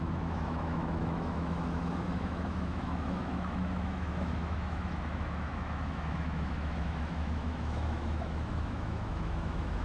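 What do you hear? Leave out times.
Street traffic: motor vehicle engines running close by.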